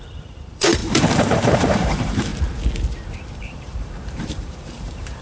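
A bow shot at a wild turkey gobbler: a sharp crack of the released string and arrow, a second smack about a third of a second later, then about two seconds of rapid rustling and wing-flapping as the hit bird thrashes, fading out.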